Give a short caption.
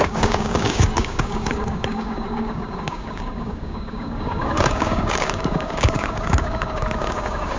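Big RC car driving over ice.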